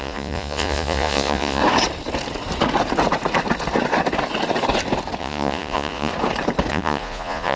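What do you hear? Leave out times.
Mountain bike riding down a rough downhill trail: tyres running over dirt and rock, with a constant clatter of rattles and knocks from the bike.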